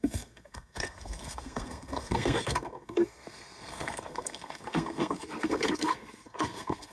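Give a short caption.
Hands working with tools and parts: scattered clicks, knocks and rattles with rustling.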